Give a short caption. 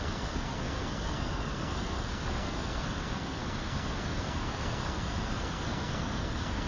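Waterfall and whitewater rapids rushing through a narrow rock gorge: a loud, steady rush of water.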